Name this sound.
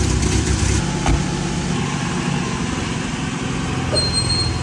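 truck engine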